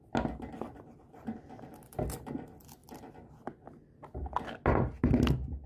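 Pink plastic toy packaging being unwrapped by hand: irregular crinkling and tearing, with two louder crackles close together near the end.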